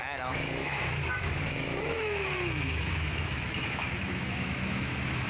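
Honda Click 125 scooter's single-cylinder engine started on its electric starter and running steadily at idle, showing that the no-start fault has been cured.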